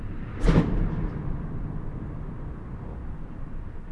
Hayange, France - Inside the bridge
Inside the concrete viaduct overlooking the Hayange town. Traffic-related shocks are very violent. This is the expansion joint of the bridge.